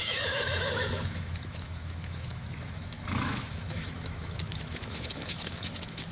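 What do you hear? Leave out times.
A horse whinnies.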